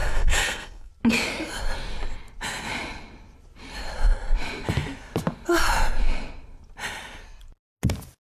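A frightened child breathing heavily, with about five sighing breaths and gasps. A short thump comes near the end.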